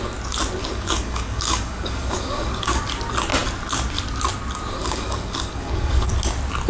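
Crunchy bites and chewing on a raw green pod, close to the microphone: a string of irregular crisp crunches, the loudest about three and a half seconds in.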